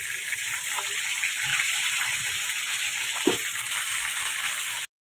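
Masala-coated fish pieces sizzling steadily in hot oil in a kadai, with a brief knock of the spatula against the pan just before three and a half seconds in. The sound cuts off suddenly near the end.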